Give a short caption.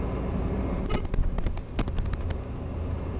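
Gulfstream G-IV touching down, heard inside the cockpit: a steady rumble of the jet rolling on the runway.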